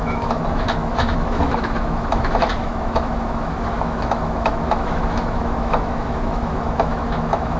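Inside the cab of a city bus on the move: a steady low rumble and hum from the engine and drivetrain, with frequent irregular clicks and rattles from the cab's fittings.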